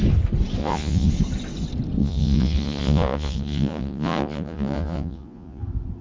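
Wind buffeting an open-air camera microphone, an irregular rumble with scattered knocks and hiss. About five and a half seconds in it drops to a much quieter, faint steady hum.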